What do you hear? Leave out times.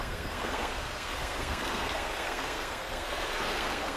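Wind blowing over the microphone and small waves washing against the shore, a steady rushing noise.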